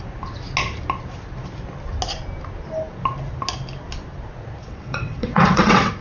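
A plastic spatula scraping and tapping against a small plastic food-chopper bowl, a few light scattered clicks, then a louder clatter of utensil and bowl about five seconds in.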